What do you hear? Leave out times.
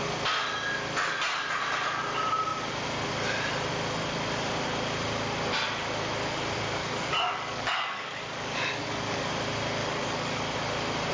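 Steady mechanical hum filling the gym, with a handful of short clinks and knocks from the plate-loaded EZ curl bar during barbell curls.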